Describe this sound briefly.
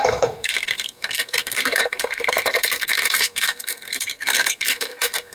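Screwdriver backing screws out of a clock radio's plastic case.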